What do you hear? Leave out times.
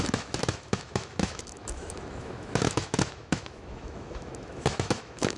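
Aerial fireworks bursting overhead.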